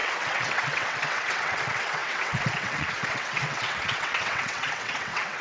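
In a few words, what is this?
audience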